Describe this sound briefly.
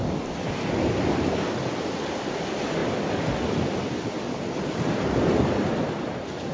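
Ocean surf.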